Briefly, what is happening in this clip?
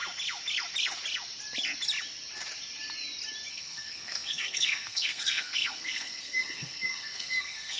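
Small songbirds chirping in quick, repeated trills with a few short held whistled notes, over a steady high-pitched insect drone.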